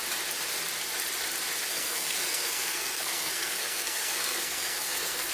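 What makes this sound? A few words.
sandpaper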